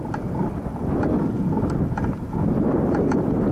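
Wind buffeting an action camera's microphone while cycling: a heavy, uneven rumble with a few sharp clicks scattered through it.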